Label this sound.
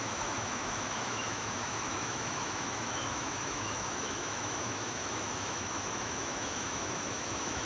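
insects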